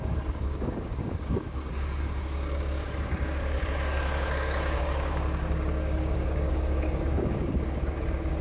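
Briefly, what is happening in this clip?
GMC C7500 asphalt distributor truck's engine idling steadily.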